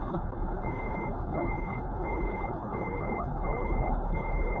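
Truck reversing alarm beeping at an even pace, about one and a half single-pitch beeps a second, starting about a second in, over a steady rumble of vehicle and road noise.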